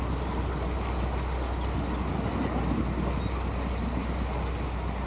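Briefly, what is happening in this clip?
A steady low hum under a rushing, wind-like noise. Small birds sing over it.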